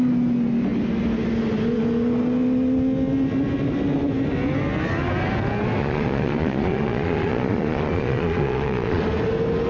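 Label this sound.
motorcycle engine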